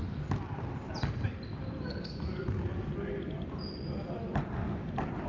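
Basketball dribbled on a hardwood gym floor, a few sharp bounces at uneven spacing, with short high sneaker squeaks in the middle and voices murmuring underneath.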